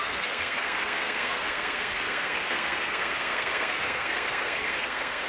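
A large theatre audience applauding steadily, a dense even clapping.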